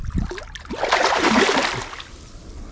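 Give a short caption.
A hooked fish thrashing at the water's surface beside a landing net, splashing.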